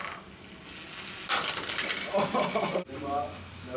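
A single sharp crash of Lego robots colliding about one and a half seconds in, as one robot is smashed apart, followed by a short rattle of loose plastic pieces.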